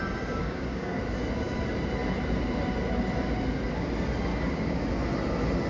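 DE10 diesel-hydraulic locomotive running light as it creeps in to stop at a platform: the steady rumble of its V12 diesel engine mixed with its wheels on the rails.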